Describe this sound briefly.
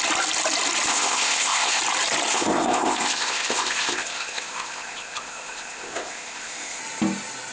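2000s Crane Plumbing toilet flushing.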